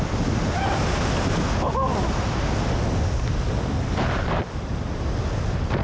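Wind buffeting a GoPro Hero 9's microphone at skiing speed, a steady low rumble mixed with the hiss of skis running through powder snow. The hiss surges briefly about three and a half seconds in and again near the end, as with turns.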